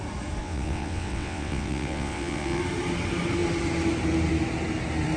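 A Sydney Trains Waratah electric passenger train running along the platform past the listener. A steady rumble grows slowly louder, and a steady tone from its running gear joins about halfway in.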